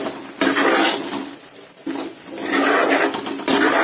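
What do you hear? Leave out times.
Steel spoon stirring thick curry masala around a metal kadai, scraping along the pan in sweeps, with several sharp knocks of the spoon against the pan's side.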